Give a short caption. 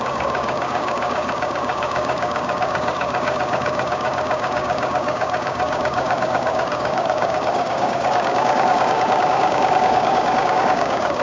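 Pfaff Hobbylock serger running steadily at speed while stitching a three-thread narrow flatlock hem.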